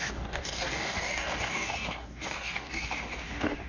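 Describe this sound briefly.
Electric motor and gearbox of an RGT 136240 V2 1/24-scale RC rock crawler whining, the pitch wavering up and down with the throttle, over the tyres crunching on gravel and grass.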